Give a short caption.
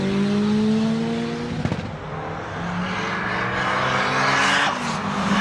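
Tuned Lancia Delta Integrale 16v's turbocharged four-cylinder engine revving up and falling back repeatedly as it is driven hard through gears and corners, with some short sharp noises between revs.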